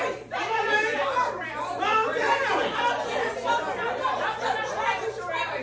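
Many people talking over one another in a crowded room: overlapping party chatter with no single voice standing out.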